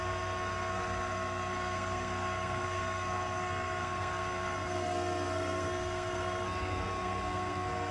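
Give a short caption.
Truck-mounted Auto Crane service crane running during boom operation: a steady mechanical whine over a low hum that shifts slightly in pitch several times as the crane's functions change.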